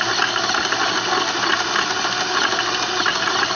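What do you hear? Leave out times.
Motor-driven Lego shredder running, its plastic gears and cutter rollers turning with a steady mechanical whir and dense irregular clicking and crackle as it shreds aluminium foil bits. It starts abruptly and cuts off abruptly.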